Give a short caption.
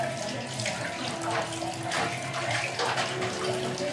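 Kitchen sink tap running, with dishes and cutlery clinking and knocking at irregular moments over a steady low hum.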